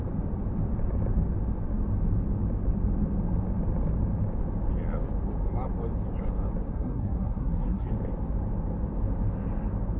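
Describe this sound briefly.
Steady drone of a car's engine and tyres heard from inside the cabin while driving at road speed.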